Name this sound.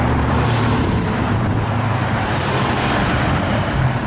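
car engine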